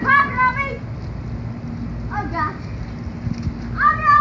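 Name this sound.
child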